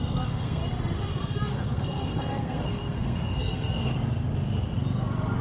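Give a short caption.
Busy street traffic: motorcycles and rickshaws running past with a constant low rumble, and people talking among the crowd.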